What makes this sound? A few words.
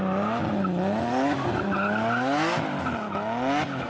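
drifting car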